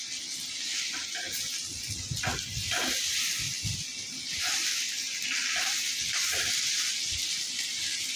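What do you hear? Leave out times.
Oil sizzling steadily in a nonstick frying pan as steamed patra pieces fry with mustard and sesame seeds over high heat. Occasional short scrapes and taps of a silicone spatula turning the pieces.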